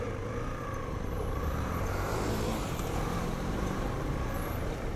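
Motor vehicle engine and road noise: a steady, loud rumble with faint wavering engine tones.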